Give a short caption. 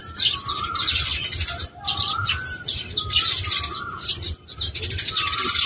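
Several birds calling in a dawn chorus.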